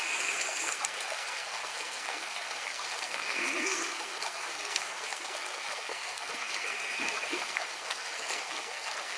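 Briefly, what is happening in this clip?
Floodwater from an overflowing creek rushing in a steady, shallow flow across the forest floor around tree trunks.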